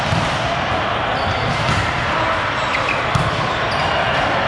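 A few dull thumps of a volleyball being played, the clearest near the start and about three and a half seconds in, over the steady din of voices and activity in a large gym hall.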